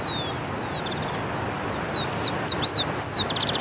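Small birds singing: a series of short, high whistled notes, each sliding downward, ending in a rapid trill near the end, over a steady background hiss.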